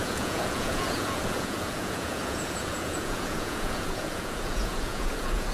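Outdoor lakeside ambience: a steady wash of wind and water noise. Low rumbling wind buffets the microphone over the last second or two.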